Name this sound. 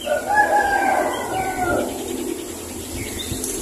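rooster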